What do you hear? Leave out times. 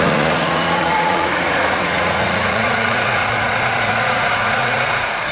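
UAZ-469's four-cylinder petrol engine revved up and down again and again as the stuck vehicle tries to pull out of deep snow.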